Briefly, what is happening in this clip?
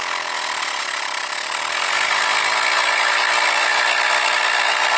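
Tiny all-paper pneumatic micro motor running on air: a rushing hiss with a fast, steady buzzing whir.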